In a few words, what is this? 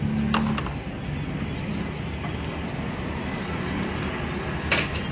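road traffic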